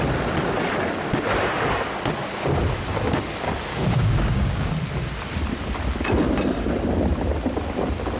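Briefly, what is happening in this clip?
Steady heavy rain with rolling rumbles of thunder, broken by a few sharp knocks.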